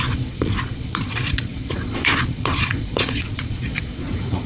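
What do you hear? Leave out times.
Spoon stirring a thin chili-paste sauce in a ceramic bowl, faintly scraping and clicking against the bowl's sides.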